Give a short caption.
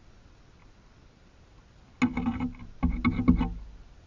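Belted kingfisher moving on the wooden post right beside the camera: short bursts of scraping, knocking and feather rustle.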